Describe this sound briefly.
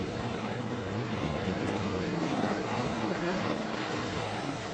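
Ocean surf breaking over rocks and washing up the beach.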